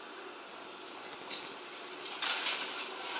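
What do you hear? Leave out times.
Caterpillar 0.45 m³ backhoe running steadily while its SAKATO Cosmo 1300V secondary crusher works broken concrete and rebar.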